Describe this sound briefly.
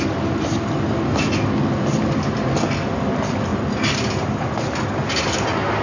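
Loaded platform trolley rolling over a concrete floor: a steady rumble from its wheels, with irregular rattles and clacks.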